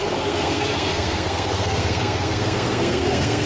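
Motor scooter and motorcycle engines running close by in slow street traffic, growing louder as they pass, with one engine's note rising near the end.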